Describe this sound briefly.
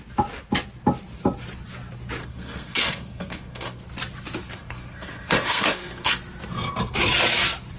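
Steel bricklaying trowels scraping up mortar and tapping concrete blocks down into their mortar bed, with irregular sharp clinks and scrapes.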